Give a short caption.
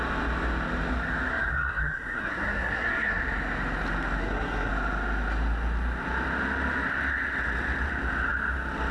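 Go-kart engine heard close up from on board, running continuously with its pitch rising and falling as the kart brakes and accelerates through the corners, over a steady low rumble.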